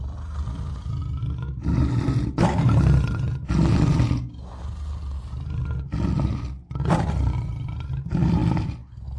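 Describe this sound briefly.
Lion roaring.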